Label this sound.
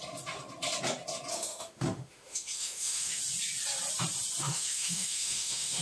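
water tap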